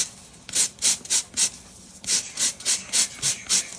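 A lemon rubbed back and forth on a microplane grater, zesting: short, faint rasping strokes, about three or four a second, with a brief pause about two seconds in.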